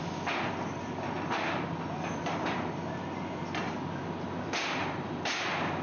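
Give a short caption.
A firefighter's pike pole bangs and scrapes against corrugated sheet metal several times, pulling apart smouldering rubbish. Under it, a hose stream hisses and a pump drones steadily.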